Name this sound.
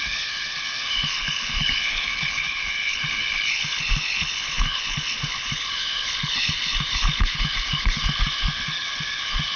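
electric fishing reel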